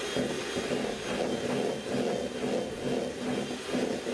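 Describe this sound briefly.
Electric hand mixer running steadily, its beaters whipping softened butter in a stainless steel bowl. The loudness wavers as the beaters are moved around the bowl.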